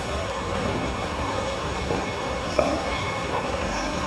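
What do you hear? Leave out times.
Lock forming machine for HVAC duct running, its forming rolls turning as a sheet-metal strip is fed through them. A steady mechanical running noise with a thin high whine that wavers slightly in pitch, and a few brief metallic knocks.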